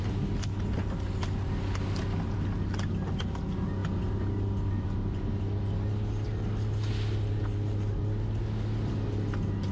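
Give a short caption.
A small fishing boat's motor running steadily at trolling speed as a low, even drone, with scattered short knocks throughout.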